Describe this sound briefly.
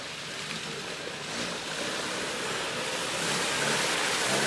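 UAZ-469 off-roader's engine revving as it churns through deep mud ruts, its revs rising and falling.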